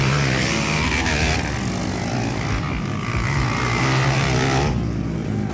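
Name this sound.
dirt bike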